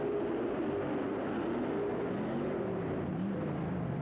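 Monster truck engines at full throttle during a side-by-side race. The engine pitch holds steady, then drops and wavers in the second half.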